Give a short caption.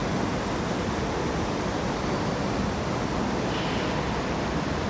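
A steady, loud rushing noise that stays even throughout, with no distinct events.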